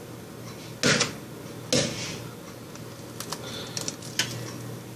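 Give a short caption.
Eggs being cracked against the edge of a pan: three sharp knocks.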